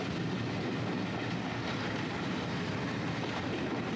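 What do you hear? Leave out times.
Heritage railway carriage running steadily along the track, heard from an open carriage window: a continuous rumble of wheels on rail with clickety-clack from the rail joints.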